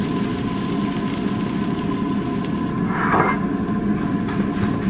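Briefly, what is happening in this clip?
Steady fan noise from a running kitchen appliance.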